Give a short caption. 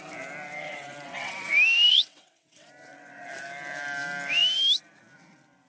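A large flock of sheep and goats bleating without pause, many voices overlapping.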